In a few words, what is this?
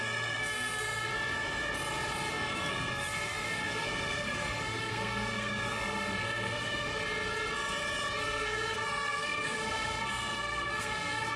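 siren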